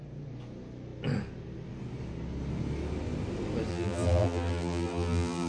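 A motor vehicle going by, its hum and rush of noise growing louder over the last few seconds. There is a single knock about a second in, and a few faint voice-like sounds.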